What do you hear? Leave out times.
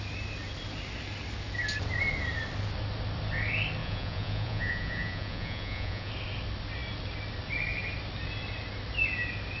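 Birds chirping.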